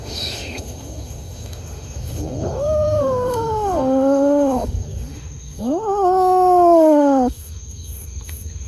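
Cats meowing: a short high kitten mew just after the start, then two long drawn-out meows, lower in pitch and each about two seconds long. The second is the loudest and cuts off sharply.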